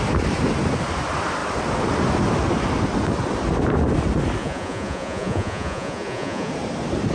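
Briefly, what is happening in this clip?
Blizzard wind blowing in gusts, with repeated blasts of wind buffeting the microphone.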